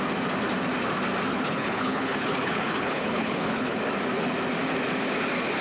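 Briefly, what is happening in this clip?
Diesel-hauled passenger train pulling out of the station, its locomotive engine working with a steady drone and the coaches running past.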